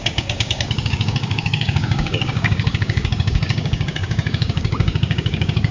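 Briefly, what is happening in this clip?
Small engine running steadily with a fast, even pulse.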